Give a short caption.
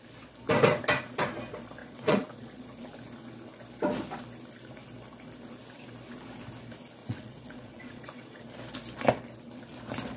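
Cooking pot of simmering stew with a glass lid, giving a steady low hum and bubbling.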